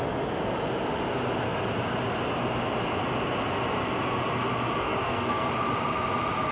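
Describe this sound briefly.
AS-14 metro train running into an underground station and braking to a stop: a steady rumble of wheels on rail with an electric motor whine. The whine rises in pitch.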